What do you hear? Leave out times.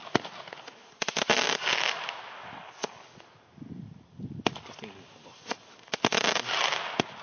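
Xplode XP013 category F2 firework battery firing: a string of sharp reports.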